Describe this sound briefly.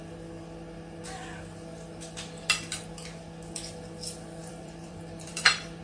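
Fork and knife clinking and scraping on a dinner plate in a few separate knocks.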